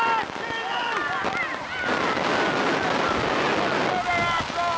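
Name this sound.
crowd shouting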